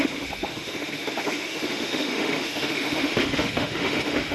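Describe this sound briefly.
Mountain bike rolling over sandstone slickrock: a steady run of tyre noise with rattling and fine clicking from the bike over the bumps.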